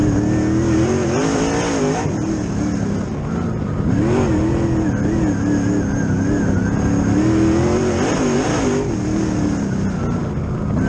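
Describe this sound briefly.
Two-seat dirt late-model race car's engine heard from inside the cockpit under hard running.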